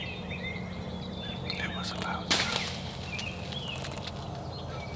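Low whispered talk, with a short, sudden rush of noise about two and a half seconds in. A few faint bird calls are also heard.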